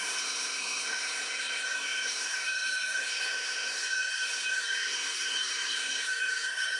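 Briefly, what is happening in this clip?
Table saw switched on.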